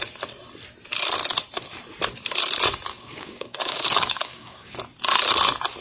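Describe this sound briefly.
Socket ratchet wrench tightening a wheel hub nut.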